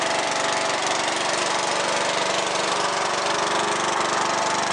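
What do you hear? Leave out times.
Murray 12 hp lawn tractor engine being started.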